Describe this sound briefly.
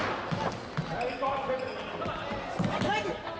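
Football being kicked and bouncing on a sports-hall floor, sharp knocks that echo in the large hall, among shouts from players and spectators.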